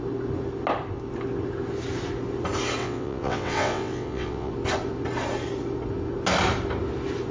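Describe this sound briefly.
Scattered clinks, knocks and scrapes of a utensil on a stainless steel divided plate as spiced fried onion mixture is spooned into its compartments, over a steady low hum.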